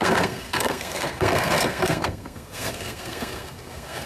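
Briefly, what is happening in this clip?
Paper and cardboard being handled.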